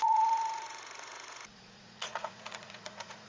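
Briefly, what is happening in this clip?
Filmstrip advance chime.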